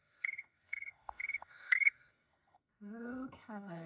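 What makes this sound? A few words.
cricket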